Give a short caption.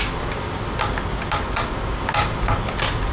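Irregular small clicks and taps of a Phillips screwdriver working the screws out of a laptop's hard-drive caddy.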